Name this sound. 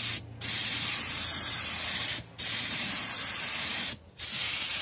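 spray gun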